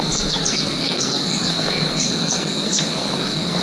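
Natural ambience: a steady high insect drone, with quick high bird chirps that fall in pitch, repeated about three times a second until about three seconds in.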